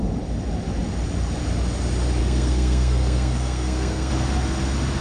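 Heavy rain hissing steadily on a flooded street, with a motor vehicle passing through the water; its low engine hum swells about two seconds in and fades near the end.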